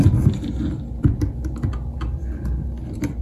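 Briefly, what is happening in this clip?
Irregular light clicks and taps of metal on metal as an aluminium string-trimmer shaft is worked into the collar of a rotary scissors gearbox head.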